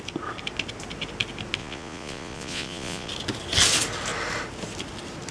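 Small quick clicks and taps of hands working with craft tools and jute on a work table, with a brief louder rustle or scrape about three and a half seconds in.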